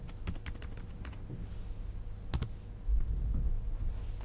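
Typing on a computer keyboard: a quick run of key clicks in the first second or so, then a few scattered single keystrokes.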